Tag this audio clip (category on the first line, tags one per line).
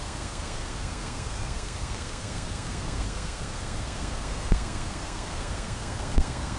Soundscapes > Nature
alice-holt-forest
data-to-sound
field-recording
modified-soundscape
raspberry-pi